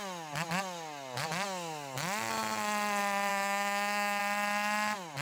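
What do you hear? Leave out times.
Two-stroke chainsaws running hard through log cuts.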